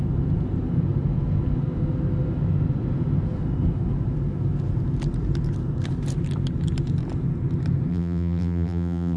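Car engine and road noise heard inside the cabin as it climbs at low speed: a steady low rumble. From about halfway, a run of clicks and knocks from the camera being handled and turned.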